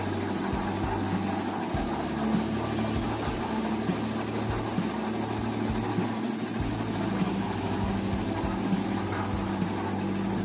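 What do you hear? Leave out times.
Concrete mixer machine running: a steady loud mechanical drone with irregular low knocks and rattles.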